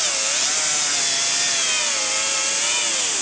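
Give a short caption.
Right-angle die grinder with a small cutting wheel whining as it cuts through thick plastic, its pitch sagging and wavering as the wheel bites into the material.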